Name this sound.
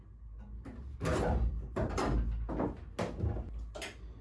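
metal shear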